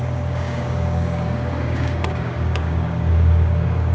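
A low, steady rumble that swells and eases, with a faint constant hum underneath and a couple of faint clicks about two and a half seconds in.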